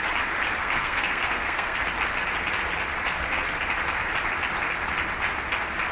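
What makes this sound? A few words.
audience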